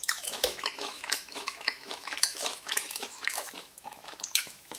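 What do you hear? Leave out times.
A person chewing and biting food close to the microphone, ASMR-style: an irregular run of short clicks and smacks from the mouth.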